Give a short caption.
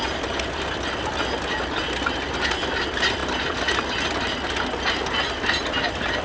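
Antique Allis-Chalmers tractor engine running as the tractor goes by.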